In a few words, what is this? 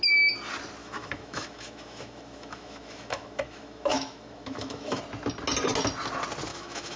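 bread machine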